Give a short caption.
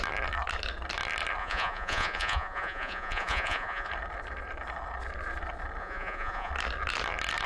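Wooden balls rolling round and round a wooden funnel bowl: a continuous rolling rumble with frequent clacks as the balls knock into each other. It fades a little as the bowl empties.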